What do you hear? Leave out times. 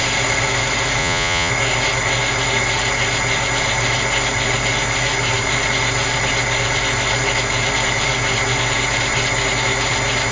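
A shop vac running steadily is the loudest sound.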